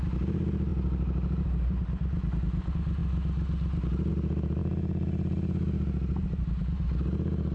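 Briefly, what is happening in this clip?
Triumph Speed Twin 1200's parallel-twin engine running steadily under way.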